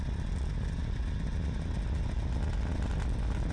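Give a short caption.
Falcon 9 first stage's nine Merlin 1D engines heard at a distance during ascent.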